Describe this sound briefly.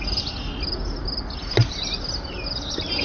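Crickets chirping in a steady pulsing chorus, with a few bird chirps now and then.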